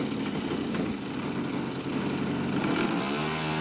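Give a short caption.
3W-85 two-stroke gasoline engine of a giant-scale RC P-51 Mustang, fitted with a Keleo exhaust, running on a ground test.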